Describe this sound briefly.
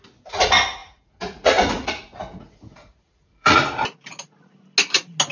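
Kitchen cupboard doors and household items being handled: irregular clicks, knocks and clatter as things are put on shelves and set down on the counter, with some rustling.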